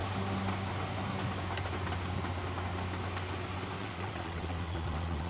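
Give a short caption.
Caterpillar D6R XL bulldozer's diesel engine working under load.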